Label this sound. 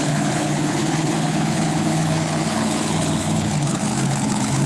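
truck engine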